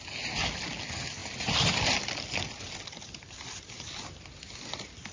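Dry leaf litter crackling and rustling as a knife digs and scrapes into the forest floor around a mushroom, in irregular scrapes with the loudest about two seconds in.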